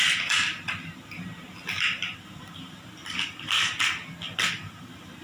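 Large plastic toy building blocks clacking against each other as a small child rummages through a pile of them: a couple of sharp clacks at the start, one about two seconds in, and a quick run of four near the end.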